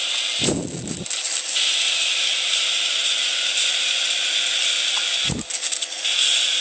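Audio-modulated flyback-transformer plasma arc (plasma speaker) giving a steady high-pitched hiss. The hiss breaks off twice, about half a second in and about five and a half seconds in, each time with a brief low thump.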